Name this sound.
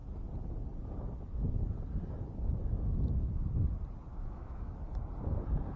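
wind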